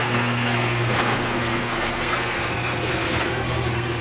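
Garage door opener motor running with a steady hum and an even mechanical rush as the door goes up.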